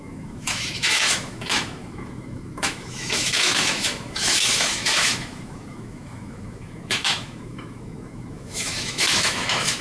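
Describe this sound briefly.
Bristle paintbrush working oil paint in a series of brief scratchy strokes, coming in small groups of two or three.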